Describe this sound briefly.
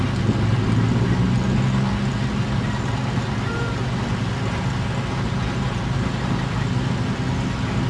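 Vacuum tank truck's engine running steadily while the truck offloads a load of water, with water gushing out of its discharge hose.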